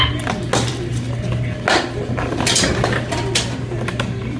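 Kitchen items being handled on a countertop: a series of light clicks and knocks, the loudest a single sharp knock about two seconds in.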